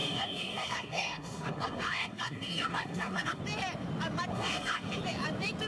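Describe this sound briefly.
Voices of street-play performers speaking their lines loudly, the speech going on throughout.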